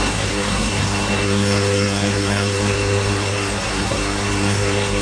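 Steady electrical mains hum with a faint hiss, from the studio's audio chain, with one faint click about a second in.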